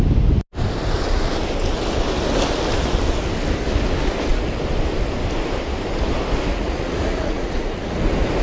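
Surf breaking and seawater washing and swirling between mussel-covered rocks, with wind buffeting the microphone. The sound cuts out for an instant just under a second in, then the washing water carries on steadily.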